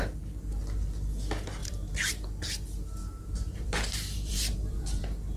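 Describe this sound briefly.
Handwriting.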